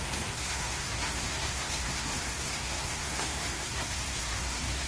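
Small hail falling steadily with rain onto a concrete patio and lawn: an even hiss with scattered faint ticks.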